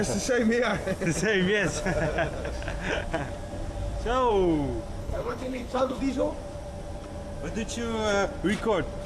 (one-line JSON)
{"title": "Binckhorst, Laak, The Netherlands - Sounds of the carrossery workshop", "date": "2012-05-24 13:16:00", "description": "Sounds of the workshop (body repair for car). After having lunch, the mechanics are picking up their work again. From outside of the workshop the sounds of the machines and the workers chatting are blending together.\nXY recording (AT-8022 into fostex FR2-LE).\nBinckhorst Mapping Project.", "latitude": "52.07", "longitude": "4.35", "altitude": "2", "timezone": "Europe/Amsterdam"}